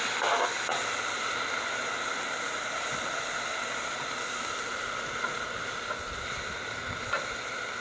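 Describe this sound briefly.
Diced chicken steaming and sizzling under a metal dome lid on a Camp Chef flat-top griddle after a splash of water: a steady hiss.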